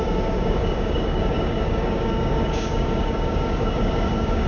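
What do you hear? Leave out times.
Class 66 diesel locomotive's EMD two-stroke V12 engine running steadily.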